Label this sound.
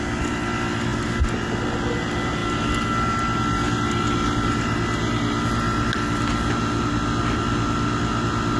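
background hum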